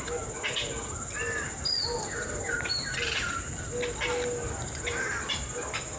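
Rural ambience: a steady high-pitched buzz of insects with birds chirping over it in many short calls and brief gliding notes, and a few faint clicks.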